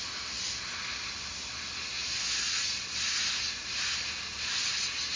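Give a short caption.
Gravity-feed airbrush spraying paint: an airy hiss that swells and fades in several short bursts as the trigger is worked.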